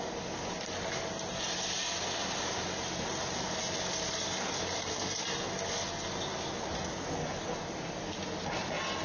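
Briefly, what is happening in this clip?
Long-reach demolition excavator running steadily while its attachment breaks into the concrete facade of a building. Concrete cracks and debris falls in several sudden crunches.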